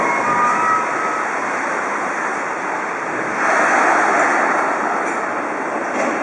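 Subway train standing at an underground platform, its equipment humming steadily under the station's noise, with a louder rush of hissing air about three and a half seconds in.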